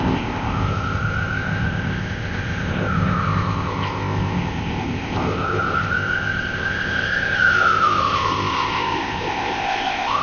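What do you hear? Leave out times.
Emergency-vehicle siren wailing, its pitch rising and falling slowly a few times, over a steady hiss of rain and traffic on a wet street.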